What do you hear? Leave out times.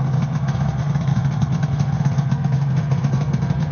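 Suzuki GT750's water-cooled two-stroke three-cylinder engine idling steadily through its exhaust, with an even, rapid pulse.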